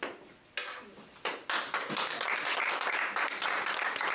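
Small audience applauding: a few separate claps first, then steady clapping from about one and a half seconds in.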